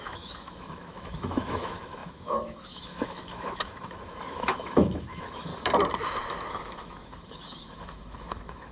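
A series of irregular knocks and thumps from fishing gear and hands on a small boat's hull and deck, the loudest a little after four and a half seconds in.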